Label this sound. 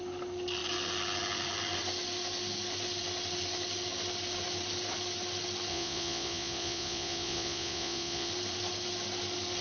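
lathe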